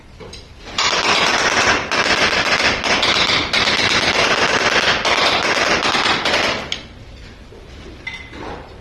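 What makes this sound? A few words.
ceramic tile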